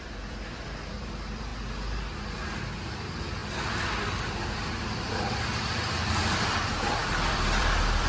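A motor vehicle's low rumble growing steadily louder as it approaches.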